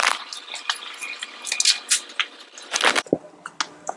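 Handling noise as a framed solar panel is turned over in its cardboard shipping box: scraping and rustling of cardboard and packing, with several sharp knocks, the loudest at the very start and about three seconds in.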